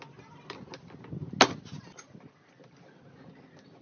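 Workpieces and tools being handled at a workbench: scattered small clicks and knocks, with one louder knock about one and a half seconds in and a sharp brief tap about a second later.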